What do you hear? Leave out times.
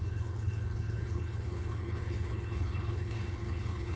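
Diesel locomotives of a BNSF freight train running past.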